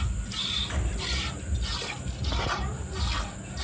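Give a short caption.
Milk squirting from a cow's teats into a steel bowl under hand milking.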